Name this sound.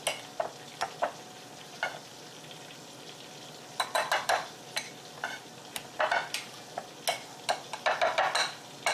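potato masher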